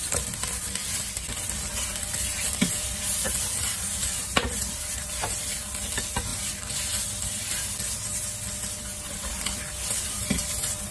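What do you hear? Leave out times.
Spring onion, garlic, ginger and shiitake mushrooms sizzling in hot oil in a stainless steel pot, stirred with a spatula that scrapes and taps against the pot.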